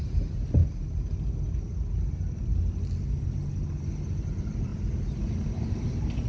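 Low rumble of a car's engine and tyres on the road, heard from inside the cabin while driving. There is a single thump about half a second in.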